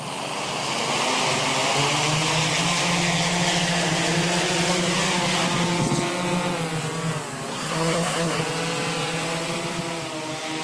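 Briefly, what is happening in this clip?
Freefly ALTA Pro heavy-lift octocopter running on seven of its eight motors with a 13.5 lb payload.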